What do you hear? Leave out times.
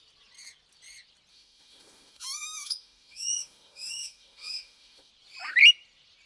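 Eurasian siskin calling: series of short, high chirps in quick groups.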